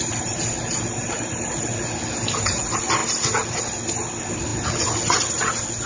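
Two dogs play-fighting: scuffling and short, sharp sounds scattered throughout, with a few brief dog vocal noises.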